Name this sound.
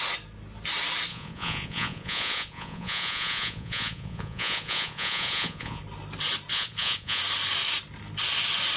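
aerosol spray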